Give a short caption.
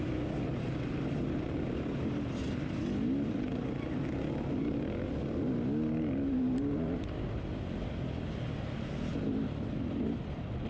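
Enduro motorcycle engine running hard while ridden, its pitch rising and falling as the throttle opens and closes.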